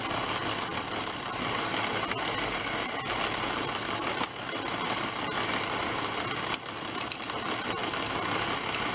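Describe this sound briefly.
Scale-model jaw crusher plant running steadily, its small electric drive running and the crushed material rattling through the jaws and off the conveyor, with a thin high whine over it. The motors of a radio-controlled CAT 966E wheel loader model add to it as the loader drives about.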